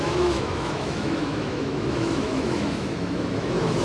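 Dirt late model race cars' V8 engines running at speed as the pack laps the dirt oval, a steady blended engine noise with no single car standing out.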